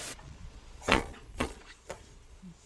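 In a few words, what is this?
knocks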